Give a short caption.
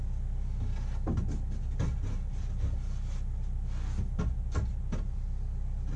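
A steady low machine hum, with irregular knocks and clicks from handling the boards and wiring while working on the ceiling.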